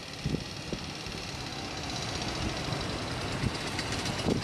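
Ural M67-36 sidecar motorcycle's flat-twin engine running and getting louder as the bike pulls out, with occasional sharp knocks through the exhaust.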